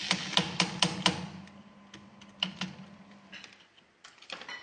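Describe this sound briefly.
Handheld power drill driving a screw through a small plastic bracket into a wooden post. It runs in loud spells.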